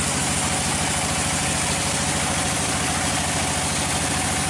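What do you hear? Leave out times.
Band sawmill running steadily, its blade cutting through a redwood log: a constant machine drone under the hiss of sawing.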